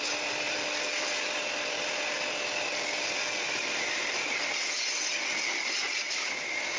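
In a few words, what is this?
pressure washer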